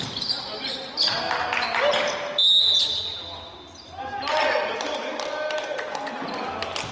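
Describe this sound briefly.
Live gymnasium game sound: a basketball bouncing on a hardwood court, shoes scuffing and players' voices echoing in the hall.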